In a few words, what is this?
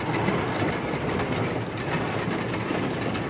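train wagons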